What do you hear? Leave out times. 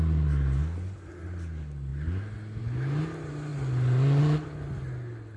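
Off-road 4x4's engine revving hard as it ploughs through deep snow, its wheels throwing up snow. The revs fall and rise several times in quick succession.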